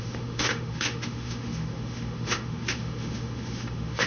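A deck of tarot cards being shuffled by hand, the cards slipping and slapping against each other in irregular short strokes. A steady low hum runs underneath.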